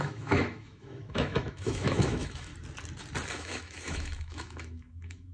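Plastic packaging crinkling and rustling as wrapped items are handled and shuffled about, with a sharp knock about half a second in that is the loudest sound, and a few small clicks near the end.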